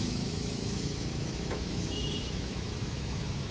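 Steady rumble of road traffic and engines, with a thin high squeal for about a second and a half near the middle.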